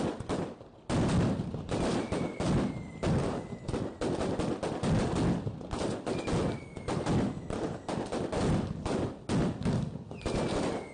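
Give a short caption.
Mascletà barrage.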